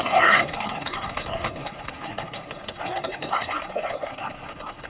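Wooden roller coaster train running slowly along its track with a steady, rapid clicking, with riders' voices in snatches over it.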